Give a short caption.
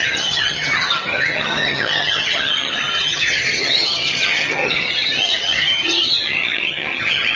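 White-rumped shamas (murai batu) singing, a dense, unbroken run of quick whistles, chatter and harsh squawky notes from several birds overlapping.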